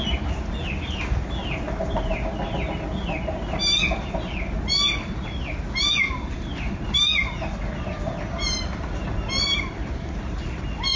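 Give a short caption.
Chicks peeping rapidly in quick, thin, falling chirps.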